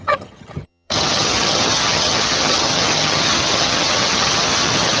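Heavy rain pouring down on a flooded street, a loud, even hiss that starts suddenly about a second in and holds steady. A short burst of voice comes just before it.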